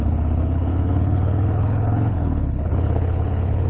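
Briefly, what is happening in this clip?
2018 Harley-Davidson Fat Bob's Milwaukee-Eight V-twin accelerating away from an intersection, its pitch rising through the gears.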